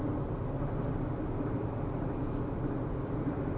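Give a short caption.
Amtrak train's horn sounding a chord of several notes in long blasts.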